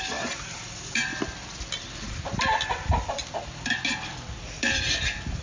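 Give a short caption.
Raw chicken pieces going into hot oil and fried masala in an aluminium pot.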